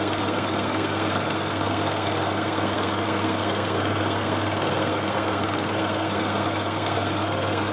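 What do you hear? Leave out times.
8mm film projector running: a steady mechanical whirr with a constant low hum and hiss.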